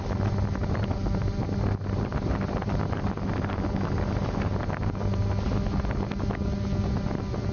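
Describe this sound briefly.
Loud, steady machine hum: a constant low drone that holds one pitch throughout, over a dense rushing noise.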